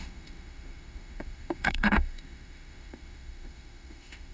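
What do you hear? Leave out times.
Wind rushing over a bicycle-mounted action camera with low road rumble, broken by knocks and rattles from the ride.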